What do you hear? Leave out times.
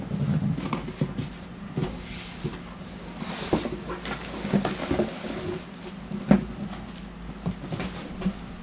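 Cardboard box and packing being handled.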